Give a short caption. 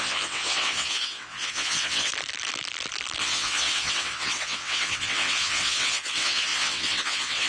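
Heavy squall rain pelting down in a dense, steady hiss, with gusting storm wind rumbling on the microphone.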